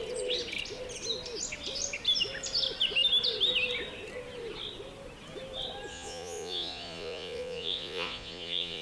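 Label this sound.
penduline tit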